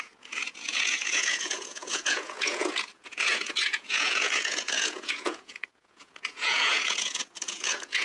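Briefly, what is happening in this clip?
Utility-knife blade scraping across the grid-scored surface of a bar of dry soap, shaving and breaking off crumbs with a crisp crackling crunch.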